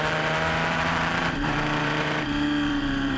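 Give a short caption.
Sport motorcycle engine at high revs on a track lap.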